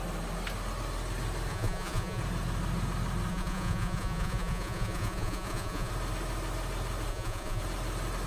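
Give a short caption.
John Deere 6930 Premium tractor's six-cylinder diesel engine idling steadily, heard from inside the cab.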